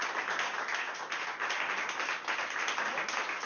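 Applause from a crowd of guests: many hands clapping at once, steady throughout.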